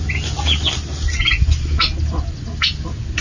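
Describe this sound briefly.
Baby turkeys (poults) peeping, many short high calls scattered through, with sharp scratchy clicks as they flick sand about in a dust bath.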